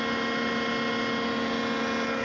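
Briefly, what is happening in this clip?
Underground core-drilling rig running: a loud, steady machine drone with several held tones that barely change in pitch.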